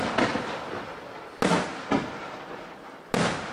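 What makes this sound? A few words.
fireworks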